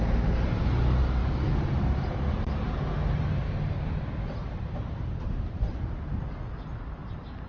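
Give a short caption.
City street traffic.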